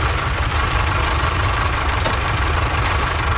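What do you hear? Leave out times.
Homemade mini tractor's small engine running steadily.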